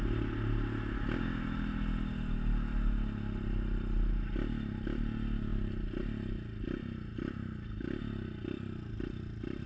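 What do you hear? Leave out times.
Pit bike engine heard from the handlebars.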